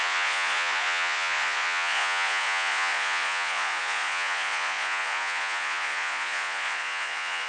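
Audience applauding steadily, a dense even clapping that slowly fades.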